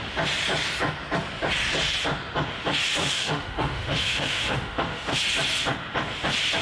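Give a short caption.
Victorian Railways K class 2-8-0 steam locomotive K160 working under steam, its exhaust chuffing in a regular beat.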